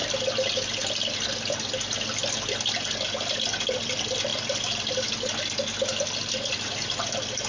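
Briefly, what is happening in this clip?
Aquarium water circulating, trickling steadily with a fine crackle, over a faint low hum.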